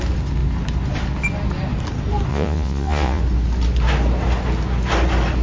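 Footsteps on a hard store floor, a few faint knocks about a second apart, over a steady low hum of the store's background noise.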